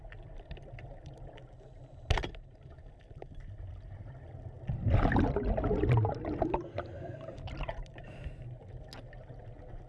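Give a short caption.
Muffled underwater water noise heard through an action camera's waterproof housing, swelling into several loud rushing surges.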